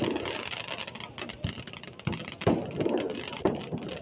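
Ground fireworks crackling continuously, fountain fireworks spraying sparks, with three sharp firecracker bangs: one at the start, the loudest just under two and a half seconds in, and another about a second later.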